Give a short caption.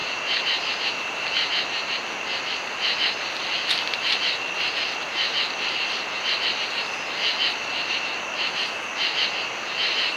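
Night insects calling.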